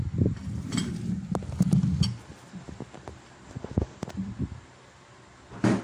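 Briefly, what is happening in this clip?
Phone camera being handled and repositioned on a table: rubbing and knocking against the mount, sharp clicks and light clinks of dishes and cutlery.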